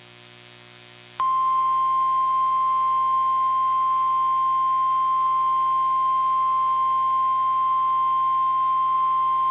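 NOAA Weather Radio's 1050 Hz warning alarm tone: one loud, steady, unbroken beep that starts about a second in, after faint radio hiss and hum. It signals that a warning, here a tornado warning, is about to be read.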